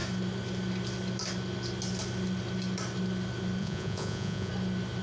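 Metal tongs tossing salad greens in a stainless steel mixing bowl, with a few sharp clinks of the tongs against the bowl, over a steady low hum.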